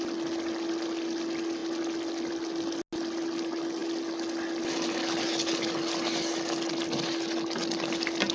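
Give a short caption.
Meat curry boiling and bubbling in a pan, a steady sizzling hiss with a constant low hum underneath.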